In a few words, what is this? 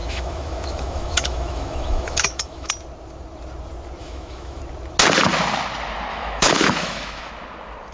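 shotgun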